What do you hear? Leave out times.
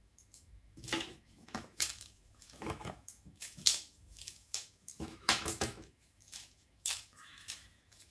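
Rustling and handling of small objects in irregular short bursts, with scrapes and crinkles: makeup items and their packaging being moved about by hand.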